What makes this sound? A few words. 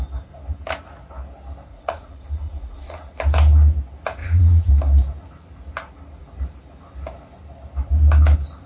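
computer click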